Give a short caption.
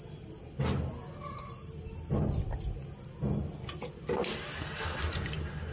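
Marrow bones being put one by one into an aluminium pot of broth, giving a handful of knocks.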